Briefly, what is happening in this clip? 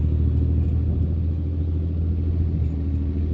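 A cargo boat's diesel engine running hard as the loaded boat turns around against a strong current.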